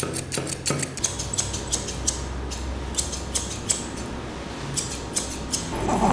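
Grooming scissors snipping through a shih tzu's fur in quick runs of cuts with short pauses. A short rushing sound comes near the end.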